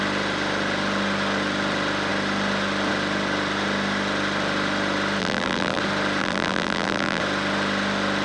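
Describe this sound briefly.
Small crawler dozer's engine idling steadily at a constant pitch.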